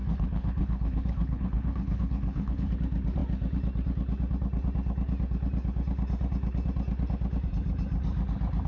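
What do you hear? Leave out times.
Vehicle engine running steadily at low speed, an even low pulsing throb that holds the same pace throughout.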